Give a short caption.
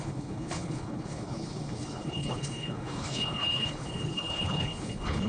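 Inside a tram: a steady low hum.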